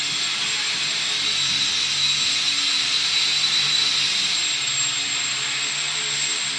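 Electric motor and propeller of an indoor control-line GeeBee model plane running steadily in circling flight, a high whine over a hiss. At the very end it gets louder and its pitch drops sharply as the plane sweeps past.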